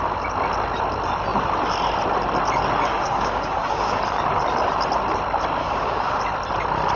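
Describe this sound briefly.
Steady outdoor background hiss picked up by a bush webcam's microphone.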